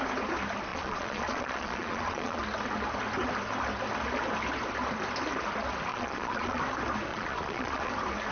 Beselich Niedertiefenbach, Brückenstr. - creek at bridge
sound of the little creek Tiefenbach, which gave this village its name, at nighttime. the creek is not in a good condition. the water is polluted and smells bad.
Beselich, Germany, 2 June, 23:30